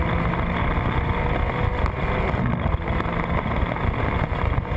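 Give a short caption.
Porsche 996 GT3's flat-six engine at full throttle on track, its pitch climbing through the gears with brief breaks between pulls, over constant wind and tyre noise.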